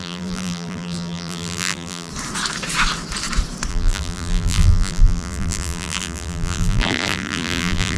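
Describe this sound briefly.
Electrical tape being pulled off the roll and wrapped around wiring by hand: irregular crackling tears and handling rustles.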